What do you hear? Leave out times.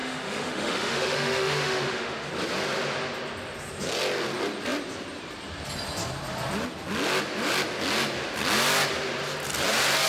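Monster Mutt Dalmatian monster truck's supercharged V8 engine revving hard again and again.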